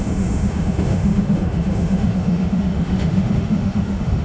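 Passenger train carriages rolling past at close range, their steel wheels running on the rails in a steady rumble.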